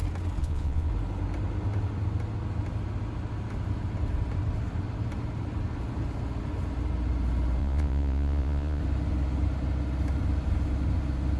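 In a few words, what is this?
vehicle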